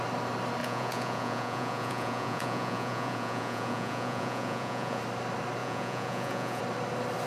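Steady mechanical hum, with a few light clicks of a metal spoon against a plastic tub as sliced black olives are scooped out. The loudest pair of clicks comes near the end.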